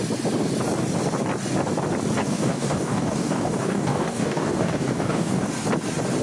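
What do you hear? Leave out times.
Wind rushing over the microphone while riding in a moving vehicle, a loud steady noise with the vehicle's running sound underneath.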